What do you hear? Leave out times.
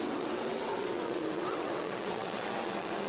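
A pack of IMCA stock cars running at speed, several engines droning together in a steady, unbroken noise.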